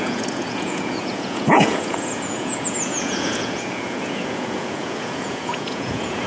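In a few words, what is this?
dog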